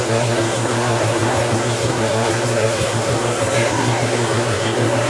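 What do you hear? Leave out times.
A steady low electrical or mechanical hum of several unchanging tones, like an appliance or fan running, with a faint pulse in its lowest tone.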